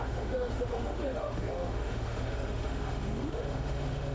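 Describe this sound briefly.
Steady low rumble of diesel construction machinery running on a building site, with voices heard over it.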